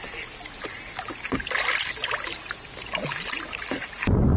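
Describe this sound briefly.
Kayak paddle dipping into calm river water, with a few soft drips and small splashes.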